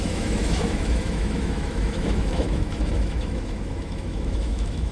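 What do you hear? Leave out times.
Excavator's diesel engine running steadily.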